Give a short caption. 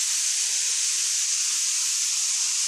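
Waterfall's falling water making a steady, unbroken rushing hiss.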